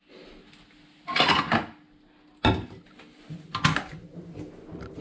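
Bowls and utensils clattering in a plastic bucket as they are handled by hand, in four short separate bursts of knocks.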